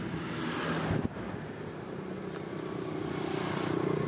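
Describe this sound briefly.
Road traffic passing over the bridge: a steady mix of motor vehicle engines and tyre noise.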